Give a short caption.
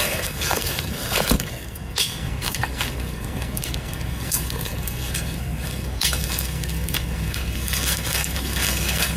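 Dry sticks and branches being gathered and handled by hand.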